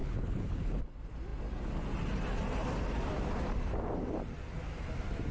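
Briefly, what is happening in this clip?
Open-top tour bus running through city traffic, with wind buffeting the microphone on the open upper deck and a steady low rumble.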